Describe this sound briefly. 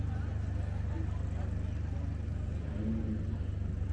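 Steady low rumble with a few faint steady tones in it, of the kind a running engine or machinery makes, under faint chatter from a crowd.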